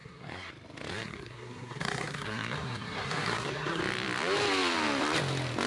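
Dirt bike engines running, louder over the second half, with a falling pitch sweep about four seconds in.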